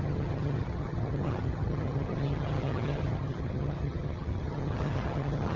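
Wind blowing through grass, with wind in trees behind: a steady rushing noise, heaviest in the low end, swelling slightly a couple of times.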